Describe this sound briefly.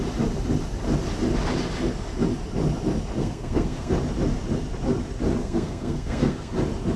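Steam hissing in the cab of the Virginia & Truckee's oil-fired #29 steam locomotive as it runs, over a steady rhythmic pulsing from the moving engine.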